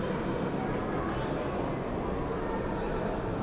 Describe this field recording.
ambience in the big hall of the Museum für Naturkunde. huge skeletons of dinosaurs all around, lots of visitors on this Saturday afternoon, (Sony PCM D50, EM172 binaural)